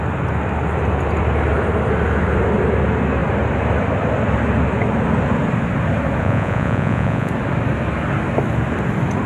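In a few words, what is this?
ambient noise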